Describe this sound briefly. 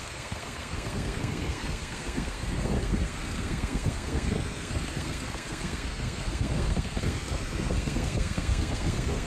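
Heavy downburst thunderstorm rain pouring steadily, with strong wind gusts.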